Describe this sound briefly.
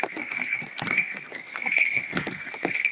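A chorus of frogs calling steadily, a continuous pulsing trill, with frequent irregular ticks of raindrops close by.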